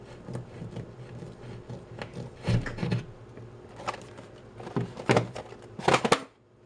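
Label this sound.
knocks and scrapes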